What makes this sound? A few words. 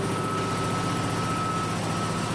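air compressor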